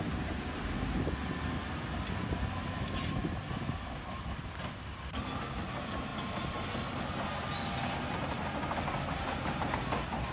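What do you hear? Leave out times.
Heavy diesel earthmoving machinery running steadily, with a few sharp metallic clanks.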